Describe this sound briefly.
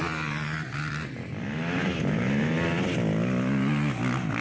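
Several ATV engines idling and revving at once on a race start line, with the pitch rising and falling repeatedly as riders blip their throttles and one quad accelerates away.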